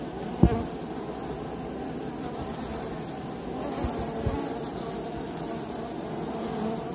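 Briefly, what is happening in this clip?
Honey bees buzzing steadily around a hive entrance.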